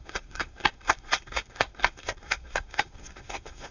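A tarot deck being hand-shuffled: quick, even clicks of card against card, about four a second.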